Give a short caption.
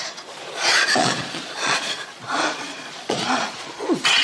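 A woman's breathy gasps and short wordless moans.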